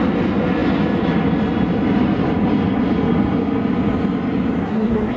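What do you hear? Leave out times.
Boeing 737 twin-turbofan airliner climbing out after take-off.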